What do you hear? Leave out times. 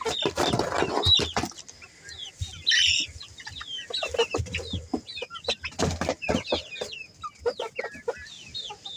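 Game-breed chickens clucking and calling in short, scattered bursts, with scuffling and rustling as they move about.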